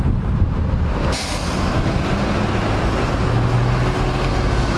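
City buses running in street traffic: engines rumbling, with a sudden loud hiss about a second in that carries on behind the engine noise.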